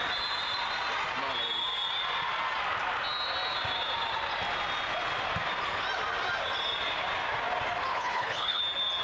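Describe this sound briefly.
Volleyball rallies in a large indoor hall: repeated short, high sneaker squeaks on the court and the ball being struck, over a steady din of spectators' and players' voices.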